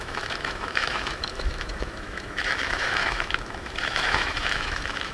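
Kugoo Kirin G3 electric scooter being ridden: a run of clicks and rattles from the scooter over a rushing noise, with two stronger scraping surges about two and a half and four seconds in.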